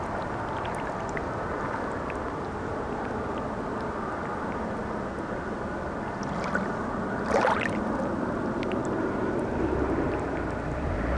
Lithuania, Sudeikiai, on the bridge
ambiences with cars passing by